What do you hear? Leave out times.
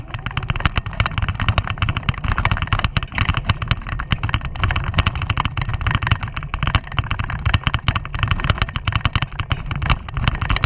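An electric mountain bike ridden over a rough dirt trail: constant rattling knocks from the bike and a heavy rumble of wind on the microphone.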